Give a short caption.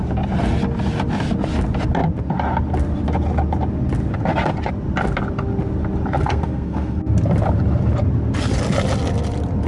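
Hands clearing out a car's plastic glove compartment: pens, packets and small items scraping, clicking and knocking against the plastic.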